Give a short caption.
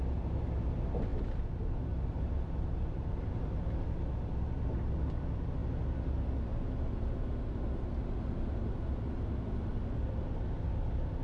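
Steady engine drone and road rumble heard inside a truck cab at highway speed, with a couple of faint clicks.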